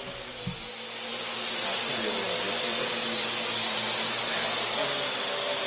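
Parrot AR.Drone 2.0 quadcopter's four propellers whirring as it hovers and manoeuvres, a steady whine that wavers slightly in pitch. It grows louder about a second in.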